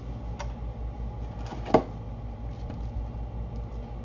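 Handling of product packaging at a desk: a few soft clicks and one sharp knock about two seconds in, over a faint steady low hum.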